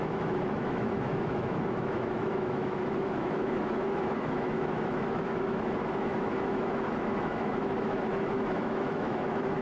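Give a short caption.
The car ferry Koningin Beatrix under way: a steady drone from its engines and machinery.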